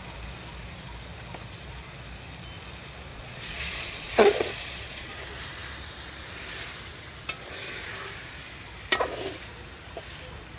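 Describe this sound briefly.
Long steel ladle stirring and scraping bitter gourd and meat in an aluminium karahi.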